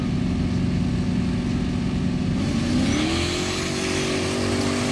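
Formula Offroad buggy's engine held at high revs at the start line, then about two and a half seconds in the pitch climbs and holds higher as it launches at full throttle. A rushing hiss comes in with the launch as the rear tyres throw sand.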